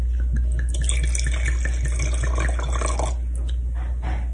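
Red wine being poured from a bottle into a wine glass, a faint patchy trickle and drip of liquid, over a steady low hum.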